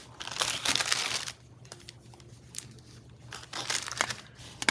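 Clear plastic packaging bag crinkling as hands handle lace trim in it. It comes in two bouts, one starting about half a second in and another around four seconds in, with a couple of sharp ticks near the end.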